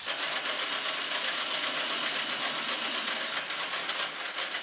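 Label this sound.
metal lathe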